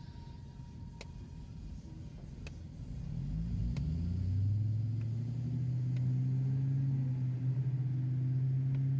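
Car engine heard from inside the cabin, its note rising as the car accelerates about three seconds in, then holding a steady drone.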